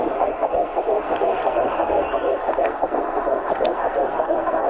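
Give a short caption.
Whooshing, gurgling sound of a fetal ultrasound Doppler picking up the womb and heartbeat.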